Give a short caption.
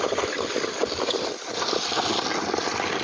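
Sun-dried shelled corn kernels being pushed across a concrete drying floor with wooden pushers: a steady rushing, rattling hiss of grain sliding and scraping over the concrete.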